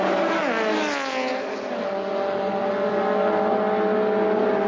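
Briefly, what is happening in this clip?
A stream of Honda four-cylinder race cars passing at high revs one after another, about ten of them, over a steady engine drone. Each engine note falls in pitch as the car goes by.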